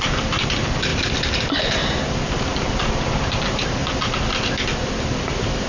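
Typing on a computer keyboard: irregular key clicks at an uneven pace, over a steady low background hum.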